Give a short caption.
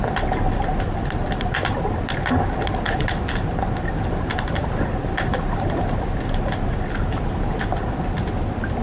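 Underwater sound at a baited crab net on the seabed: faint, irregular clicks and crackles scattered through a steady faint hum.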